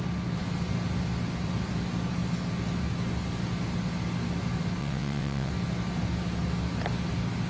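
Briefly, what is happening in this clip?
A steady low hum over faint background noise.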